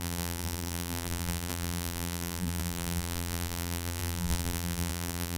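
A few faint clicks of a computer keyboard and mouse as values are typed into fields, over near-silent room tone.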